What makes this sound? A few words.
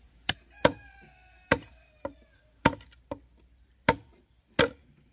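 knocking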